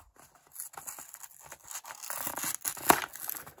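A cardboard LEGO Minifigures blind box being torn open by hand: irregular ripping and crinkling of the card, with one sharp rip about three seconds in.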